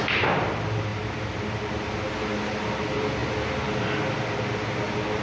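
Snooker cue tip striking the cue ball: one sharp click shortly after the start, followed by a brief fading rush, over a steady background hum.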